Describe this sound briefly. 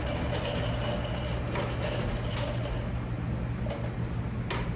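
Scattered light clicks and rattles of screws being handled from a tool belt pouch and fitted onto a cordless drill's bit, over a steady low hum.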